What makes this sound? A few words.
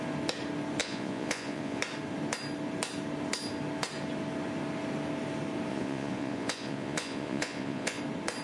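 hammer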